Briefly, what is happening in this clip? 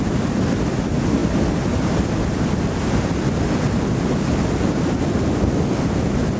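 Steady rush of wind and road noise on the microphone of a camcorder filming from a moving car.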